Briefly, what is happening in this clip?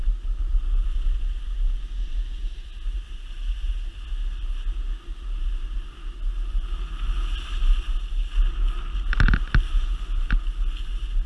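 Rushing wind buffeting an action camera's microphone during a downhill ski run, with the hiss and scrape of skis on snow.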